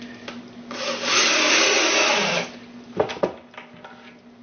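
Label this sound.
cordless drill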